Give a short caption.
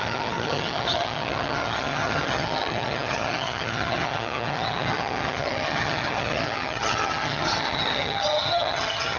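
Indoor basketball game sound: a basketball bouncing on the hardwood court amid a steady chatter of crowd and player voices echoing in a large gym.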